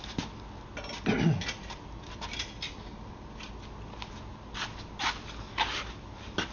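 Irregular light metallic clinks and taps of hand tools and engine parts being handled at a workbench, about ten scattered knocks.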